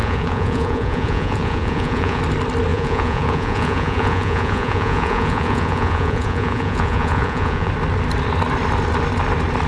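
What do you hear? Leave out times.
Steady riding noise from a bicycle on the move: wind on the microphone and tyre rumble, heaviest in the low end and unbroken throughout.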